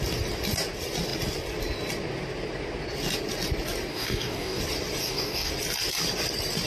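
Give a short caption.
Bubble-wrap and plastic packaging rustling and crackling as a parcel's tape is cut and the wrapping is pulled open.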